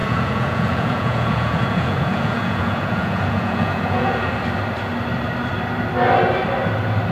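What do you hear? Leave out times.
EMD DE-30AC diesel-electric locomotive running at the far end of a receding four-car LIRR push-pull train, with a train horn sounding in the distance. The sound stays steady.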